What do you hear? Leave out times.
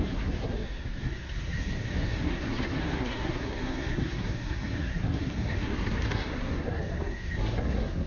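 Mountain bike riding down a trail: steady wind buffeting the microphone over the rumble and rattle of the bike on the dirt.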